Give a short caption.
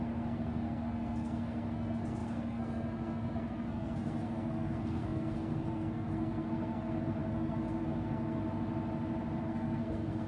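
A 2004 Mercedes-Benz Citaro city bus driving, heard from on board: its diesel engine and drivetrain drone steadily with a couple of held tones.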